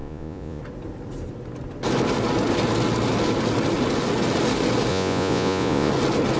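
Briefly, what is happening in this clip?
Blizzard wind with a steady low hum of vehicle engines running on the snowy highway.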